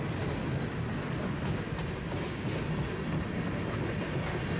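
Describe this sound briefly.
A mixed freight train's cars rolling past on the near track: a steady, loud rumble of steel wheels on the rails that holds even throughout.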